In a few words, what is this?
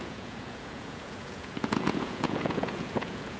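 fireworks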